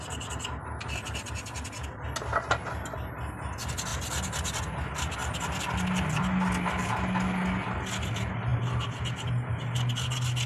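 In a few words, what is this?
slate rubbing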